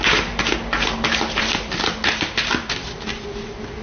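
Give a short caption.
A tarot deck being shuffled by hand: quiet, irregular bursts of card edges slipping and flicking, with a few sharper slaps of the cards.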